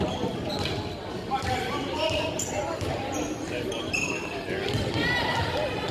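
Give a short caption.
Basketball being dribbled and bouncing on a gym's hardwood floor, repeated knocks, mixed with indistinct voices of players and spectators echoing in the hall.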